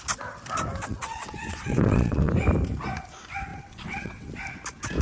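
XL pit bull puppies whining and yipping, a string of short high calls in the second half. A low rumble comes about halfway through.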